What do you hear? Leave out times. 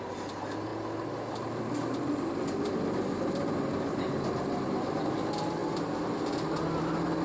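Interior of a 2014 NovaBus LFS hybrid city bus (Cummins ISL9 diesel with Allison EP40 hybrid drive) under way.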